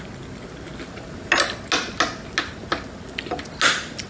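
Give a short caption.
Metal spoon and fork clinking and scraping against a ceramic plate while scooping rice and mung bean stew: about a dozen sharp, irregular clicks.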